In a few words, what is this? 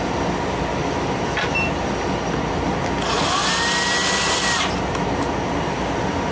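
power screwdriver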